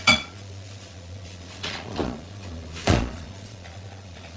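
Knocks and clunks from handling at a domestic oven: a short knock right at the start, a couple of faint taps, and a louder thud about three seconds in. A steady low hum runs underneath.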